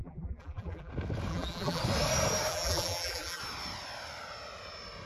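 Twin 80 mm electric ducted fans of a radio-control foam jet model whining past low on a touch-and-go. The high whine rises in pitch about one and a half seconds in, is loudest as the jet passes close, then holds steady while fading slightly.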